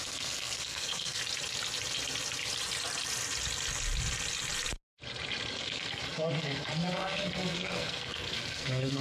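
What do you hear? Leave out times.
Tilapia pieces frying in hot oil in an aluminium wok.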